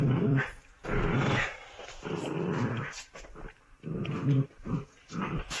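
Two small dogs play-growling as they wrestle, a string of short growls roughly one a second.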